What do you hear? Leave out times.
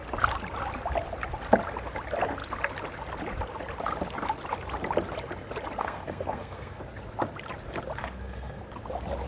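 Kayak paddles dipping into river water, with irregular splashes and drips over a steady wash of moving water.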